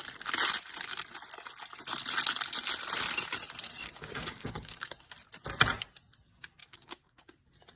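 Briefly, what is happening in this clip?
A cardboard box and a clear plastic packaging bag being handled and opened by hand, in irregular bursts with short pauses.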